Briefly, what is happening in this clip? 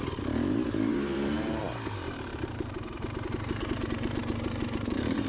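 KTM two-stroke enduro motorcycle engine running throughout, revved up and down again and again in short blips as the bike struggles with little or no forward movement on a steep trail climb.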